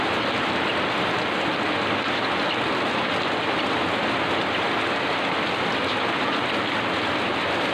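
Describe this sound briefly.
Heavy rain falling steadily as an even hiss.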